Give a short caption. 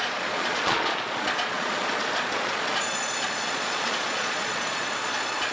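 Sawmill machinery running: steel roller and chain conveyors clattering with frequent knocks of timber and metal.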